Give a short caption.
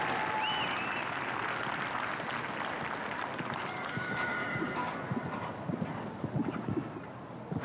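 A show-jumping horse cantering and jumping on grass turf, its hoofbeats thudding in sharp knocks early on, over a steady hum of crowd noise and background voices.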